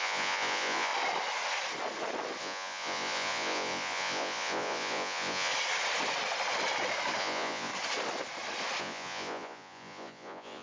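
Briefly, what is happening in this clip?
A Class 70 diesel locomotive passing.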